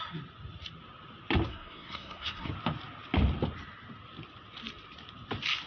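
Car doors of an SUV being handled: a few light knocks and clicks, and a door slammed shut about three and a half seconds in, the loudest thump.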